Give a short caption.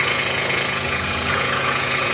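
DeWalt scroll saw running steadily, its reciprocating blade cutting through a wooden puzzle blank as it is fed by hand.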